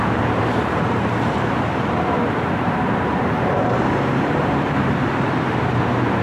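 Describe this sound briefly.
Steady outdoor rumble of road traffic and a distant idling diesel freight locomotive, with no horn.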